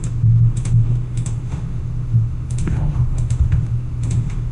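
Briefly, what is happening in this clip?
Computer mouse clicks and keyboard keystrokes, short and irregular, as groups are picked, named and applied in the software, over a faint steady low hum.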